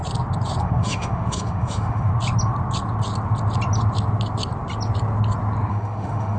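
Knife blade scraping the fluffy seed down off a mature cattail seed head: a quick irregular series of soft, scratchy strokes, a few a second, over a low steady hum.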